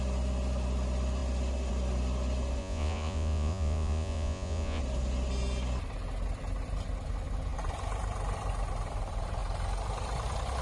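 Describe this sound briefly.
Diesel engines of a backhoe loader and a farm tractor running.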